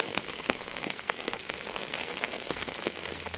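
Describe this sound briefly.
Steady rain falling on a surface: an even hiss dotted with many separate drop ticks.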